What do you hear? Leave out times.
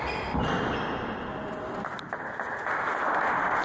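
Squash rally: the rubber ball smacking off the walls and racquets in quick, irregular strikes, with players' court shoes squeaking on the wooden floor.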